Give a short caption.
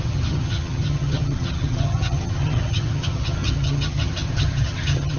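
Stampin' Blends alcohol marker stroking on cardstock as shading is laid in: a faint, uneven run of quick scratchy strokes.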